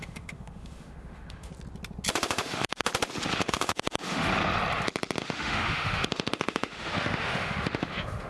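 M249 light machine guns firing 5.56 mm rounds in rapid automatic bursts. Fainter scattered shots are heard first, then loud bursts begin about two seconds in and go on in quick strings with short pauses.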